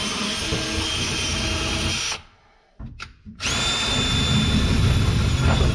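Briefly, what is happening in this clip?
Power drill with a twist bit boring into the steel floor pan of a Jeep TJ, running in three goes: a short burst.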